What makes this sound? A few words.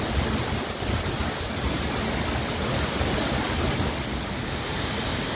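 waterfall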